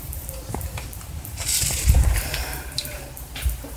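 Soft footsteps in slide sandals on carpet, with phone-handling noise: a few dull thumps, the loudest about two seconds in, with light rustling and clicks.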